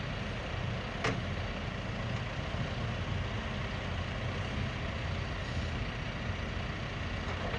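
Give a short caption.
John Deere 310SK backhoe loader's diesel engine idling steadily.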